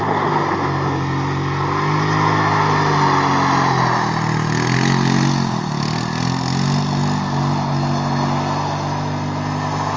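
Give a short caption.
Four-wheeler (ATV) engine running as it is ridden in circles on a frozen pond, its pitch rising and falling over and over as the throttle is opened and eased.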